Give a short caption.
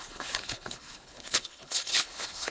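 A Pokémon card blister pack being pulled open by hand: the clear plastic blister and its backing crinkle and crackle in irregular sharp snaps.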